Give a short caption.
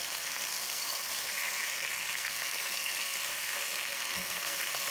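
Chicken breasts searing in hot olive oil in an enamelled cast-iron pot: a steady frying sizzle as they brown on the first side.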